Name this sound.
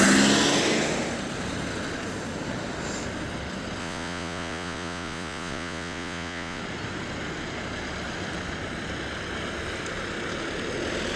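fire engine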